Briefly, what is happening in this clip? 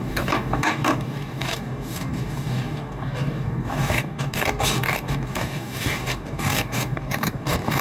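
Scissors cutting through a sheet of paper.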